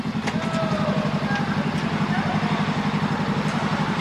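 A motorcycle engine idling with a steady, even pulse.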